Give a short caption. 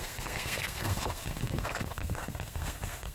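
Close-up crackling and quick clicks of a laminated fact card being handled next to the microphone.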